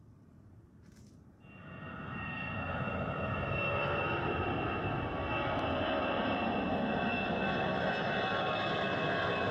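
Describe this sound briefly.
FedEx three-engine wide-body jet passing low overhead.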